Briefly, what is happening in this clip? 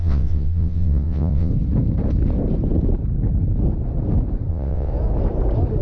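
Heavy wind rumble on a helmet-mounted camera's microphone as a downhill mountain bike descends at speed, with clattering from the bike over rough grass.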